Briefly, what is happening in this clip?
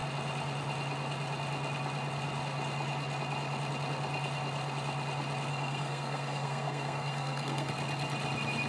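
Metal lathe running with a steady hum while a lathe tool takes a turning cut along a steel gear shaft.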